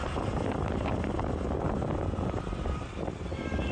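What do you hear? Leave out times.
Riding a motorbike through city traffic: steady engine, tyre and wind rumble on the microphone.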